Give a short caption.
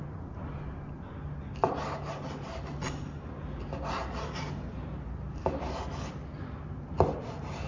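Kitchen knife slicing along the backs of peeled raw shrimp on a wooden cutting board, butterflying them: a series of short scraping strokes, with four sharp knocks of the blade on the board.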